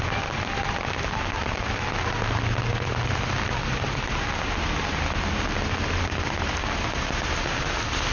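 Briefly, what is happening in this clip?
Steady rain falling, with many separate drops ticking close by over an even hiss.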